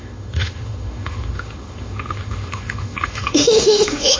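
Water in a glass bowl stirred with a wooden stick: small drips and light taps, then louder sloshing and splashing near the end as the stirring gets going.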